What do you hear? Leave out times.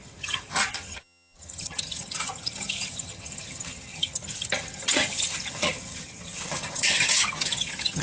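Tap water running and dripping over a cauliflower into a clay bowl set in a steel basin.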